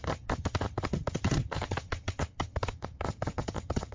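Magic whip firecrackers on concrete, going off in a rapid, irregular string of sharp pops, many a second.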